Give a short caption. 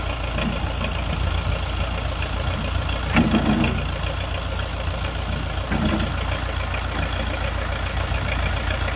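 Case 580C backhoe's freshly rebuilt 207D four-cylinder diesel engine running steadily at idle. A few short clunks stand out over the engine at intervals.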